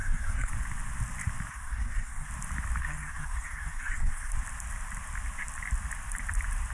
river Sventoji, Lithuania, underwater and atmospheric VLF
hidden sounds at/in river Sventoji. underwater captured with hydrophone and atmospheric electricity captured with VLF receiver